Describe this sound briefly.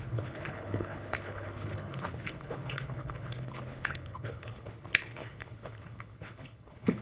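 Close mouth sounds of eating: chewing with many small wet clicks and smacks as a finger is licked clean.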